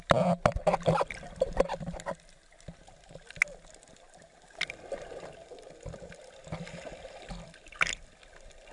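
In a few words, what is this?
underwater water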